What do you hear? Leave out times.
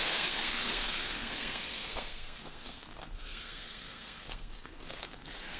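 Gloved hands rubbing and sliding over a cardboard box, with soft scuffs and taps.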